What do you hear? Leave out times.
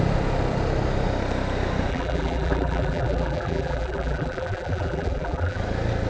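KTM 390 Duke's single-cylinder four-stroke engine running under way on a gravel road.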